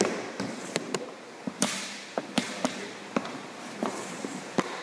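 A hockey puck being shot off a stick and knocking against the goalie's stick, pads and the boards: a run of sharp clacks and knocks at an uneven pace, several in some seconds.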